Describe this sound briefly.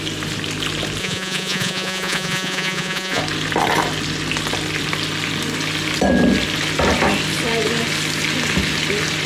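Chicken and chopped vegetables sizzling in a stainless steel frying pan while being stirred with a wooden spoon, with a few sharp knocks against the pan.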